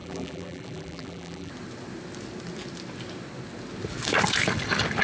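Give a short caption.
Close-miked eating sounds.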